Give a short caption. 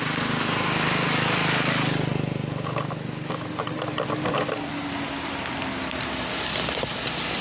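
Road traffic passing close by.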